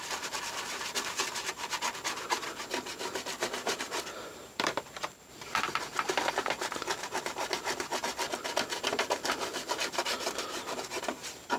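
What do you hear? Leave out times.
Toothbrush scrubbing paint off a clear Lexan RC car body soaked in nitro fuel: rapid, scratchy back-and-forth rubbing.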